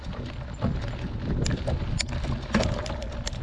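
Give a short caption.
Mountain bike rolling over a rocky gravel road: tyres crunching on loose stones and the bike rattling with many small knocks over bumps, with a low rumble of wind on the camera microphone.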